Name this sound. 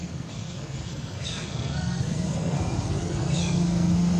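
vehicle engine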